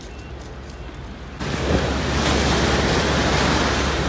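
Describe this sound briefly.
Sea waves surging and washing over concrete tetrapod breakwater blocks, with wind buffeting the microphone.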